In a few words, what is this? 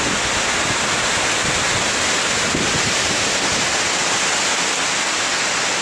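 wind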